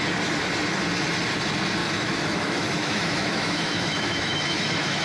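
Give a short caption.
Stainless-steel continuous onion frying machine running.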